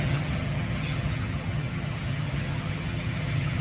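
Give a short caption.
Steady road traffic noise, with engines running at a low rumble.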